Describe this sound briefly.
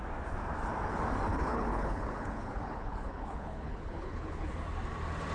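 Street traffic noise: cars passing on the road, swelling and fading several times over a heavy low rumble.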